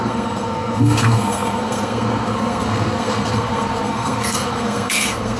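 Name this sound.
induction cooktop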